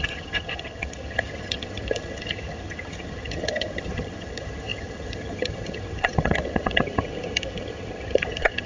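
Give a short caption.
Muffled underwater water movement heard below the surface while snorkeling: soft gurgling swells with scattered sharp clicks.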